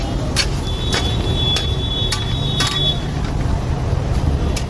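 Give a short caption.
A metal spatula and knife click and scrape against an aluminium frying pan as a bread omelette is turned and pressed in ghee, over a steady low rumble of road traffic.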